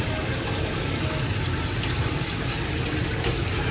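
Hot tap water running steadily into a stainless steel sink.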